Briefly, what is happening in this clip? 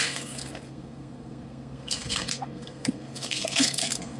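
Rustling of packaging and clinks of thick pieces of broken glass tipped out onto a wooden plaque. It comes in several short bursts with pauses between.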